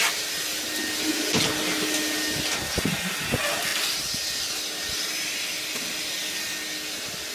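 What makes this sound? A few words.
electric motor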